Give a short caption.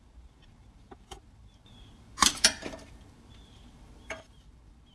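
An old transmission output-flange seal being pried from its bore with a long hooked seal pick: light scraping clicks.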